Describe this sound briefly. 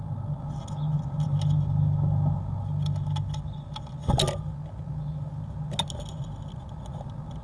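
Great tit scrabbling about inside a wooden nest box.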